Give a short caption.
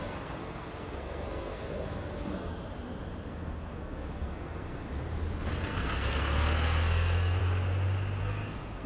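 City street traffic: a steady wash of passing vehicles.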